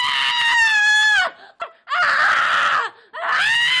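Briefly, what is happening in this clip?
A woman screaming in terror.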